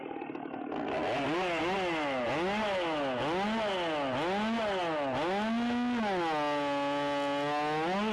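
Gas chainsaw in the 0–70 cc competition class. It comes in loud about half a second in and is revved up and down repeatedly. Then it settles to a lower, steady pitch under load as it cuts through a log, with one brief rise in revs.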